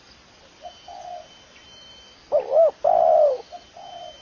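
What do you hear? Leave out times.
Spotted doves cooing.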